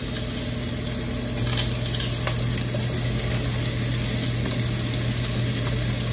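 Onion pieces sizzling in a little leftover chicken-frying grease in a stainless skillet: a steady frying hiss, with a couple of faint clicks.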